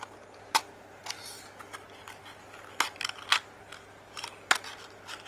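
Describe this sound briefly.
Cardboard playing-card box handled close to the microphone: irregular crisp clicks, taps and rustles of fingers and nails on the card case.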